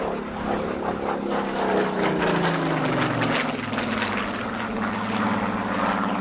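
Supermarine Spitfire's piston engine and propeller passing in a display: the engine note drops in pitch over the first few seconds as the aircraft goes by, then holds steady.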